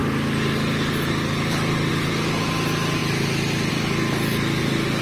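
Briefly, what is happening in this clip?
Steady low drone of a motor running at idle, holding one even pitch throughout.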